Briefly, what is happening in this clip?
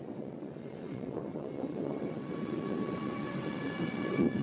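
ÖBB class 1216 Taurus electric locomotive hauling a passenger train at low speed, its steady high whine of several tones over a rolling rumble growing louder as it approaches.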